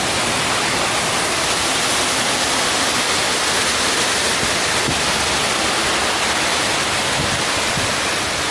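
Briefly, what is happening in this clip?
Steady rushing roar of ocean surf, with a couple of brief knocks.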